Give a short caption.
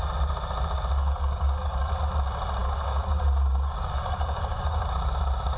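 Motorcycle engine running steadily at low speed, its pitch dipping and rising gently a few times with the throttle.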